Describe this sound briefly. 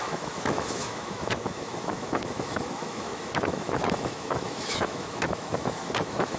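Passenger train running at speed, heard from beside a carriage window: a steady rumble and rush of air with frequent sharp clicks and clacks of the wheels over rail joints.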